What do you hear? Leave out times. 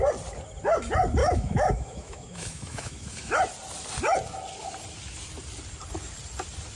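A dog barking.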